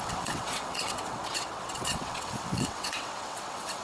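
Scattered light clicks and knocks of plastic parts being handled: a garden hose and its fitting against a plastic two-stage water-filter housing. The sharpest knock comes about three seconds in.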